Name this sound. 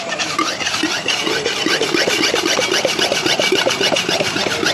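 oil pump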